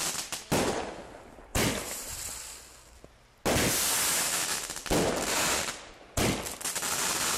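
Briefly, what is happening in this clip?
A consumer fireworks cake firing its shots one after another.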